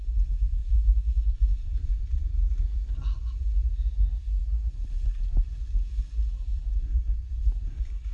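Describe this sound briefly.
Wind buffeting the microphone of a downhill skier's action camera: a heavy, unsteady low rumble.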